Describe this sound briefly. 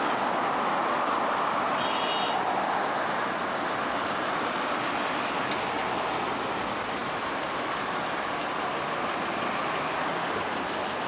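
Steady road-traffic noise from cars driving past on a busy street, a continuous even hiss and rumble.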